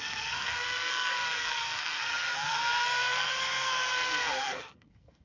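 Electric fishing reel's motor whining steadily as it winds in line with a hooked fish on. The pitch dips briefly about halfway through, then falls and the motor cuts off just before five seconds in.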